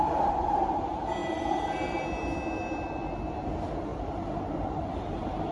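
Interior of an SMRT C151A metro train running at speed in the tunnel: a steady rumble of wheels and running gear. A brief high-pitched squeal rides on top of it from about a half to two and a half seconds in.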